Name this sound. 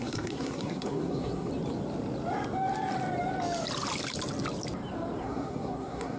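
rooster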